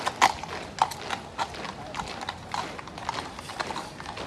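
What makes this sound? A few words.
horse hooves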